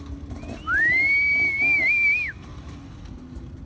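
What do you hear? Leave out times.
A person whistling loudly.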